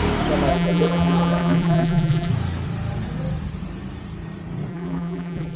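Gas burners of a three-burner folding camping stove burning with a steady low rumble that gets somewhat quieter about halfway through.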